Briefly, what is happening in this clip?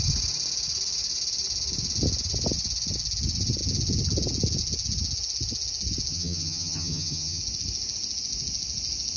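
Japanese cicadas (semi) singing: a loud, continuous shrill buzz that never breaks.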